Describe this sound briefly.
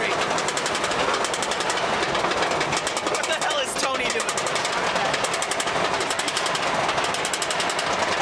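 Rapid, steady mechanical clatter of a steel roller coaster train on its chain lift, its anti-rollback dogs ratcheting as it climbs, with riders' voices over it.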